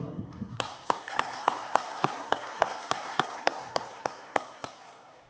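A small group applauding, with one pair of hands close to the microphone clapping loud, even claps a little over three times a second. The applause dies away about four and a half seconds in.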